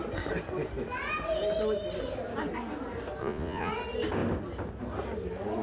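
Indistinct talk of several people at once, children's voices among them, with one sharp knock about four seconds in.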